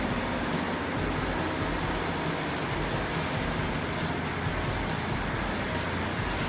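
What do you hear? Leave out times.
A cutterhead gold dredge's machinery running steadily at full steam: a loud, even mechanical din with a constant low hum.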